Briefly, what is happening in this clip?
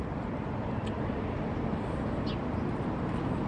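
Steady rumble of road traffic.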